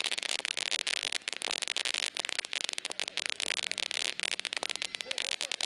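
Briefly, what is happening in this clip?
Black Cat 1.21 Gigawatt firework fountain spraying sparks, with dense, rapid, irregular crackling over a steady hiss.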